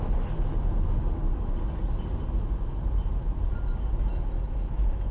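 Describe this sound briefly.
Steady low road and engine rumble of a car driving on a highway, as picked up inside the cabin by a dashcam.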